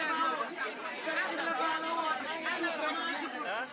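Women talking and calling out loudly through handheld megaphones, voices overlapping with crowd chatter behind.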